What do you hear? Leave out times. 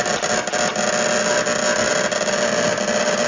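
Homemade ignition-coil spark-gap rig running: a steady crackling hiss packed with rapid small clicks, with a faint steady high tone over it.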